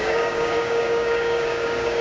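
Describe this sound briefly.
An O-gauge model train's onboard sound system blowing its whistle as it passes a grade crossing.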